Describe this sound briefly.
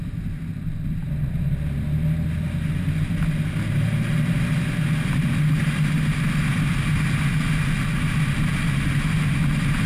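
Car engine running steadily under way, with wind and road noise, heard from a microphone on the car's roof.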